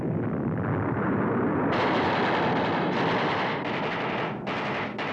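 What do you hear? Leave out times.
Battle sounds: heavy gunfire and explosions in a dense, continuous din, broken by abrupt cuts between stretches.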